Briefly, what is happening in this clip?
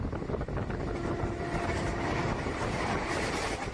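Passenger train running at speed, heard from inside a carriage: a steady rumble with the rattle and clatter of wheels on the rails.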